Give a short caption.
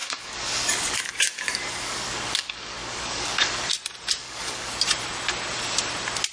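Small metallic clicks and taps of bolts being handled and threaded by hand into a Yamaha Banshee's stator cover, coming irregularly in scattered clusters.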